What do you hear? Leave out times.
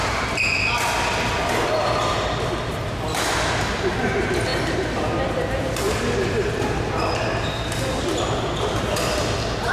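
Badminton rackets striking a shuttlecock: sharp cracks at irregular intervals, echoing in a large hall, with people's voices around them.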